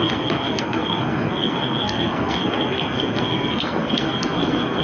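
A cricket chirping in repeated high-pitched trills with short gaps between them, over a steady hiss. Scattered light clicks and taps come from hands mixing rice on clay plates.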